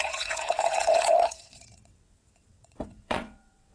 wine/water pouring into a glass
bottle, glass, wine